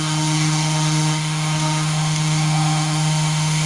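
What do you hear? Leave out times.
CNC2418 desktop router's spindle running with a steady hum while its 0.2 mm V-bit engraves copper-clad PCB board, the machine moving the bit along the traces.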